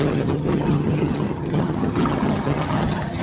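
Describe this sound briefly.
Plastic kayak hulls being dragged over dirt and gravel, a continuous rough scraping and grinding.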